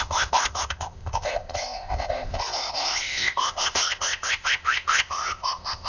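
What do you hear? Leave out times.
High-pitched laughter in quick, rapid bursts over a steady low hum.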